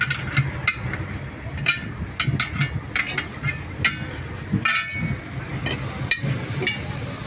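Steel tyre levers clinking and knocking against a steel wheel rim as a tyre bead is worked over the rim by hand. Sharp metallic clinks come at irregular intervals, with a short rattle about five seconds in.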